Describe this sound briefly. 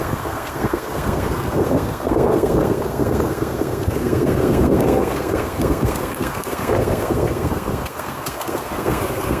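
Wind rushing over the microphone of a camera on a moving bicycle, with uneven gusts.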